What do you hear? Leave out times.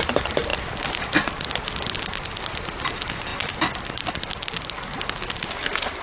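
Wood campfire crackling, with irregular sharp pops and snaps throughout.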